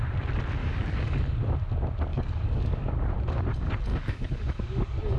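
Wind buffeting the microphone of a moving Kawasaki Ninja 250 at road speed: a loud, steady low rumble with a rushing hiss over it, mixed with the motorcycle's running noise.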